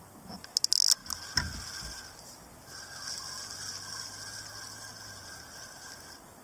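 Sharp clicks and knocks as a carp rod is taken off its rest, then a fishing reel whirring steadily for about three and a half seconds.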